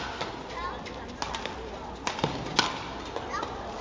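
Badminton rally: several sharp racket strikes on the shuttlecock, the loudest about three seconds in, with short squeaks of court shoes on the mat between them.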